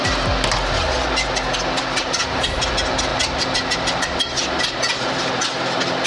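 Enchilada sauce sizzling in a hot stainless-steel skillet of plant-based ground meat as it is poured in and stirred, a steady hiss with many small crackling pops throughout and a low hum underneath.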